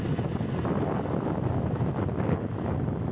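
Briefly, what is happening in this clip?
Wind rushing over the microphone of a Honda CB Shine motorcycle on the move at highway speed, with engine and road noise underneath; the noise is steady.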